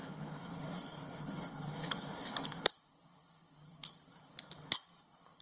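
Soft handling rustle, then a sharp plastic click about two and a half seconds in, followed by a few fainter clicks, as the Sony action camera's waterproof housing is unlatched and opened.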